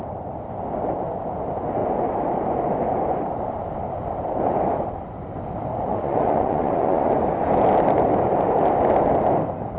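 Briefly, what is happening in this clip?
Wind rushing over the camera microphone of a paraglider in flight.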